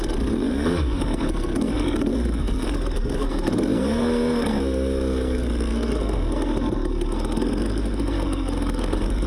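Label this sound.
motorcycle engine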